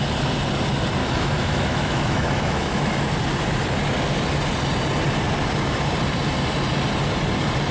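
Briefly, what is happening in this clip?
Fire apparatus engines and pumps running steadily.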